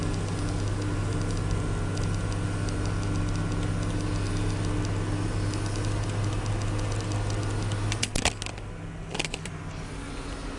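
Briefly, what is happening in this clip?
New Holland tractor's diesel engine running steadily, heard from inside its cab while pushing an aircraft back.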